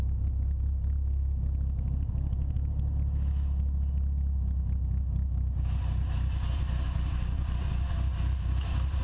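Car engine running at low speed with a steady low drone, heard from inside the cabin. From about five and a half seconds in, a steady hiss joins it.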